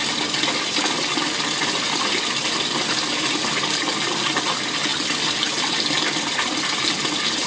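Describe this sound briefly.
Steady rush of water from a small waterfall feature pouring into a pool, very loud and unbroken.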